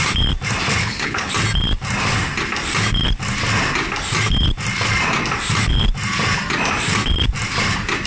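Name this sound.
welding machine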